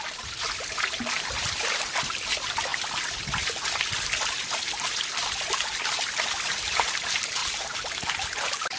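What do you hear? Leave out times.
Water splashing and trickling steadily from a bamboo water wheel into a small pond.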